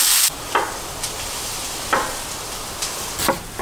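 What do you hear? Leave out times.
Chopped onions sizzling as they fry in a large black round pan, stirred and scraped with a wooden spatula that knocks and scrapes on the metal again and again.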